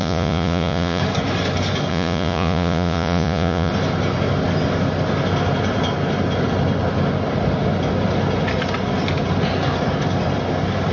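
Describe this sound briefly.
Heavy demolition machinery's diesel engine running steadily, with a few sharp cracks and crunches of breaking building material.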